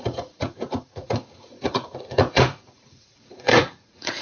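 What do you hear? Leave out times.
Dell's steel drive bracket being turned over and seated back into the small-form-factor PC's sheet-metal chassis: a run of light clicks and metal taps.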